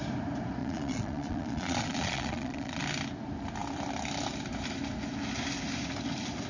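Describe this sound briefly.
Wacker Neuson ET65 mini excavator's diesel engine running under load while its hydraulic forestry mulcher spins and shreds brush.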